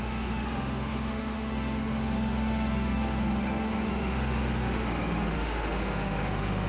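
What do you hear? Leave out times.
New Holland tractor's diesel engine running under load as it hauls a trolley piled high with sugarcane, its pitch stepping up and down with the throttle.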